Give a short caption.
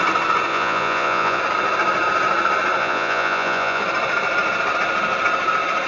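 O gauge model goods train rolling past on the track: a steady whirring rattle of the wagons' wheels on the rails.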